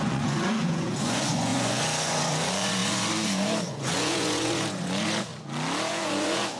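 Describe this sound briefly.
Rock bouncer buggy's supercharged 6.0 engine revving hard under load on a steep dirt hill climb, the revs rising and falling over and over.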